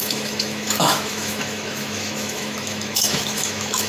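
Lay's potato chips crunching and rattling against ceramic bowls as they are picked up and eaten, one person taking them with his mouth: a few scattered crisp clicks and crunches, with a short voice-like sound about half a second in. A steady low hum runs underneath.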